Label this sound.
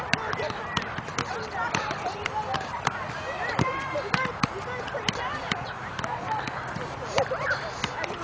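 soccer ball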